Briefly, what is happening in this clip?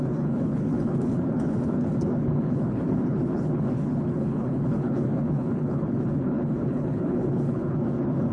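Steady cabin noise inside a Boeing 737 MAX 8 airliner in flight: an even, low rush of airflow and engine drone with no change in level.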